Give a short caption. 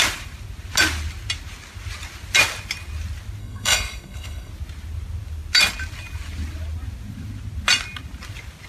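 Machete chopping through bamboo and brush stems.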